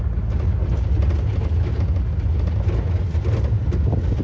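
Open safari game-drive vehicle driving along a rough dirt track: a steady low rumble of engine and road noise, with small irregular rattles and knocks.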